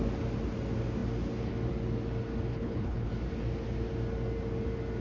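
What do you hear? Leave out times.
Steady hum and whir of a stationary electric commuter train's onboard equipment (air conditioning and auxiliary units) idling at the platform.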